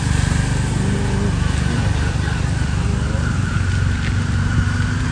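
A motor running steadily nearby, a low, even rumble.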